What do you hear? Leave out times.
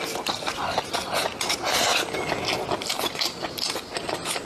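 A person chewing and biting stir-fried green chili peppers with fermented black beans: irregular wet crunches, bites and sharp little clicks.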